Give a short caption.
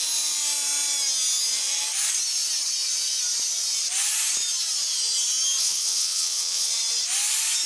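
A few metal clanks as steel parts are handled on a metal workbench.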